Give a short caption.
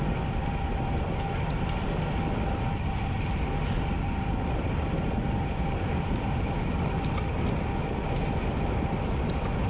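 Wind rushing over a bicycle-mounted action camera's microphone and tyre noise from a bike riding at speed: a steady rumble with a constant hum and a few faint ticks.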